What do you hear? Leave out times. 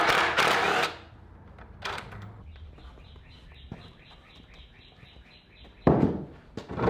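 Cordless drill boring holes through pine 2x4 framing in several long runs, its motor speed rising and falling.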